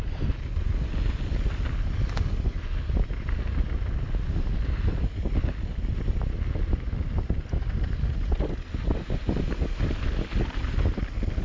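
Mountain bike riding fast down a dirt singletrack: heavy wind buffeting on the microphone, with a constant rattle and many small knocks from the tyres and bike frame over the rough trail.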